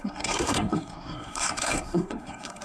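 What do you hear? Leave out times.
A hand carving gouge slicing and scraping into cottonwood bark: a run of short, irregular cuts, some crisp, some longer scraping strokes.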